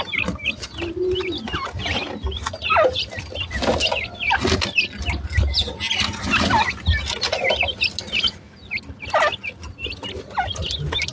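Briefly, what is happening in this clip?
A group of young francolins (teetar chicks) calling constantly with many short, high chirps and peeps while they feed. Crumbly soil rustles and crackles as it is broken up and the birds peck through it.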